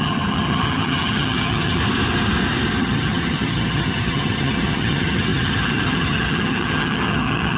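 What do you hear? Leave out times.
Electrically driven LB7000E leaf blower mounted on an AllTrec 8015F tool carrier, its fan running steadily and blasting air and leaves with a continuous rushing noise.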